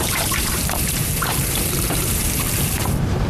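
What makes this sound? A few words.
water tap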